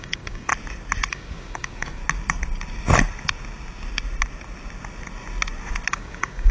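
Irregular clicks and light taps, with one sharper knock about two and a half seconds in: handling noise from a body-worn action camera rubbing and knocking as its wearer moves.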